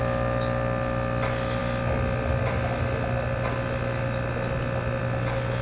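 Steady electrical hum of running aquarium equipment, with a few faint crackles and ticks.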